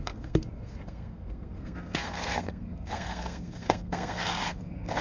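Plastic lid being worked back onto a large plastic jar: a few faint scraping strokes from about one and a half seconds in, with a light click or two.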